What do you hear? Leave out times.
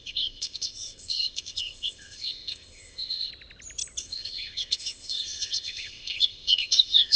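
A waterfall rushes steadily.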